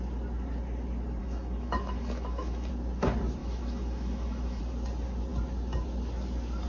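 A utensil clinking against a mixing bowl as beer batter is stirred: a light clink about one and a half seconds in and a sharper, louder one about a second later, with a few faint ticks after, over a low steady hum.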